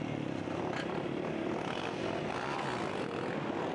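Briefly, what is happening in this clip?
Motorcycle engine running on the move, its revs rising and falling steadily, with other engines of the group (four-wheelers and another dirt bike) mixed in. Wind rush over the microphone underlies it.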